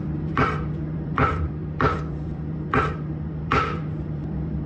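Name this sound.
knife chopping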